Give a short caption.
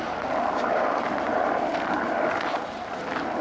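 Footsteps crunching along a gravel path, over a steady rush of outdoor background noise, with scattered small clicks.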